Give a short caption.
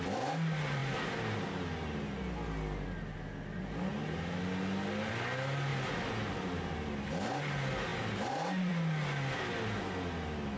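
Exhaust of a 2007 Ford Focus SE hatchback's four-cylinder engine.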